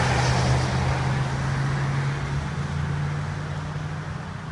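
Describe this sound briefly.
A motor vehicle driving past.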